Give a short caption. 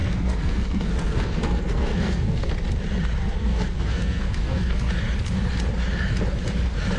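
Steady wind rushing over the microphone of a camera on a mountain bike ridden at race speed.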